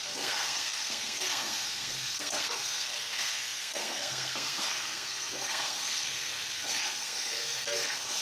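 Spatula stirring diced potatoes through sizzling mutton keema masala in a kadai, with scraping strokes against the pan about once a second over a steady frying sizzle. A sharp clink about two seconds in.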